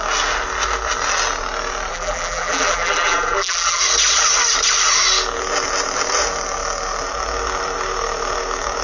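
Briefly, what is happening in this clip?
A cheap lightsaber soundboard plays through its small foam-dampened speaker.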